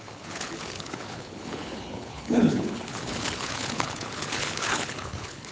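Handling noise of a phone being moved around while it records: irregular rustling and rubbing against cloth, with scattered small knocks. A short murmur of a voice comes about two and a half seconds in.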